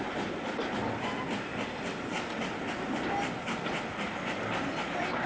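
Heritage railway train running slowly along a platform as it pulls out of a station, heard from a carriage window: the wheels and carriage rattle in a steady run of irregular clicks over a continuous rushing noise.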